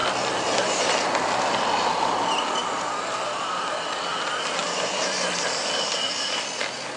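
Brushless electric motor and drivetrain of a 1/10-scale RC short course truck running as it drives across grass, a steady sound that fades a little toward the end.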